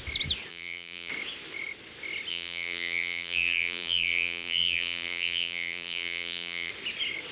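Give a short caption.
Songbirds singing in woodland: bursts of quick, high chirping songs come again and again, over an evenly repeated high pulsing chirp.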